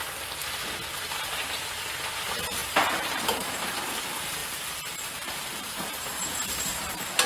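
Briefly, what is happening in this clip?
Escarole leaves and garlic sizzling in olive oil in a skillet, wilting in the heat, with stirring and the clicks of utensils against the pan.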